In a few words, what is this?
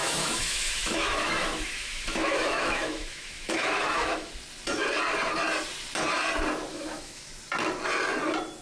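griddle spatula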